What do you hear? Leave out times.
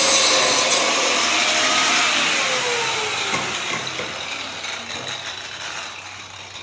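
Angle grinder with a cutting disc running under load, its pitch wavering as the disc bites into the work.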